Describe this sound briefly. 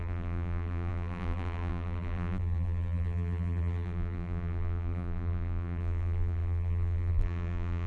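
Road and engine noise heard from inside a moving car's cabin: a steady tyre and engine rumble.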